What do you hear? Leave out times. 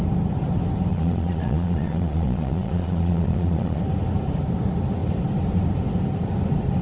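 Steady low road and engine noise of a car driving at an even speed, heard from inside the car.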